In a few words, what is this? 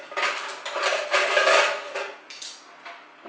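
dishes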